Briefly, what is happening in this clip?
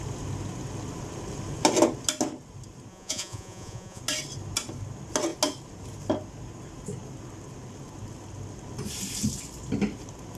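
Kitchen knife chopping a green chili on a wooden cutting board.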